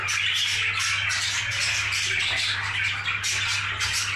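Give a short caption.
A flock of budgerigars chattering, with many short chirps and squawks overlapping without a break.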